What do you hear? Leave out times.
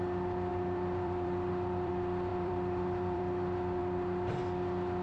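1953 Detroit Diesel 3-71 two-stroke three-cylinder diesel power unit running at a steady, unchanging speed.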